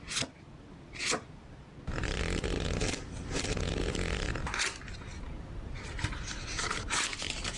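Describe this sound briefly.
Playing cards being handled.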